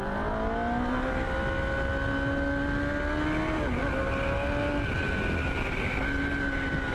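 Kawasaki ZX-10R inline-four sportbike engine under hard acceleration, heard from on board, its pitch climbing as it pulls through the gears. A gear change drops the pitch about three and a half seconds in, and then it holds fairly steady at cruising speed, with wind rush underneath.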